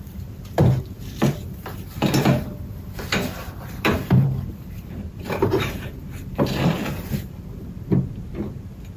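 Handling sounds of a YouTube silver play button plaque and its packaging board being lifted out and set down on a desk: a string of irregular knocks and clunks with rustling between them.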